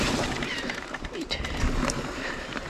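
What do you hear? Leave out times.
Electric mountain bike being ridden on a dirt trail: a steady rush of tyre and wind noise on the camera microphone, with scattered sharp clicks and rattles from the bike.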